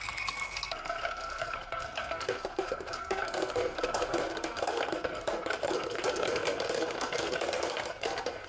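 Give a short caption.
Many glass marbles rolling and clacking down grooved wooden wave-track slopes, a continuous busy rattle of marble on wood and marble on marble, with marbles dropping into a plastic toy dump truck bed.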